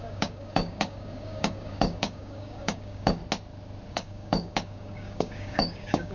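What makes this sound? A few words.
blacksmith hammer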